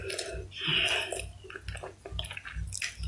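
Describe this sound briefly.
Close-miked chewing of a mouthful of soft edible clay paste.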